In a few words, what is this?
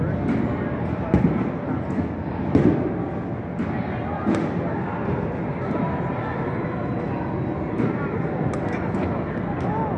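baseball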